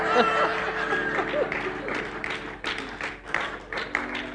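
Congregation laughing and clapping in response to a joke, a mix of scattered claps and chuckles from many people.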